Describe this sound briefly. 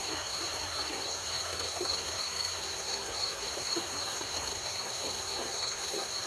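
Pedernales River water running steadily, with a cricket chorus keeping up two continuous, high pulsing trills over it.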